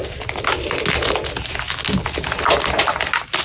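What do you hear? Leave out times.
Blocks of gym chalk crunching and crumbling as hands squeeze and knead them, giving many irregular sharp crackles over a softer, powdery crushing sound.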